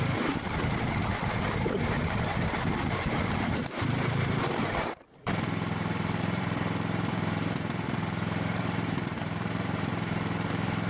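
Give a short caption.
Kohler 18 hp lawn tractor engine running steadily.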